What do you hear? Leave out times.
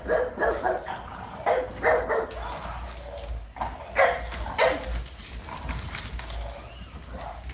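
French bulldogs barking in short bursts.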